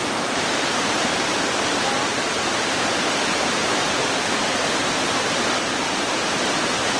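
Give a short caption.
A many-tiered waterfall rushing steadily as water spills over stepped rock ledges into a pool, an even, unbroken wash of water noise.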